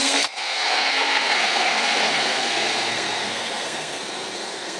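Mazda RX-7 FC's rotary engine revved in place: one sharp backfire bang about half a second in, then a loud rushing exhaust note whose pitch slowly falls as the revs drop back over the next few seconds.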